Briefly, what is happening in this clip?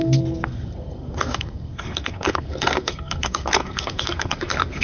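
Plastic snack wrapper crinkling as it is handled and pulled open by hand.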